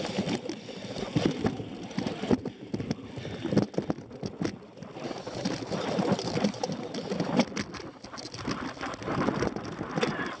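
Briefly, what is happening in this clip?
Cyclocross bike ridden over bumpy grass, heard from a camera mounted on the handlebars: a continuous rumble of the tyres on turf with many small knocks and rattles as the bike jolts over the uneven ground, plus wind on the microphone.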